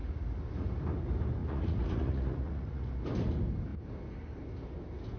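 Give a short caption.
Large diesel buses driving off a ferry: a deep, steady engine rumble with several sharp knocks and clanks as they cross the ramp.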